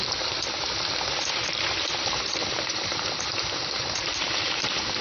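Fish pieces coated in gram-flour batter deep-frying in hot oil: a steady sizzle with many scattered pops and crackles, the fresh batch just lowered into the pot.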